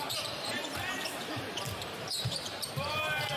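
A basketball being dribbled on a hardwood court during live play, with indistinct voices and arena noise underneath.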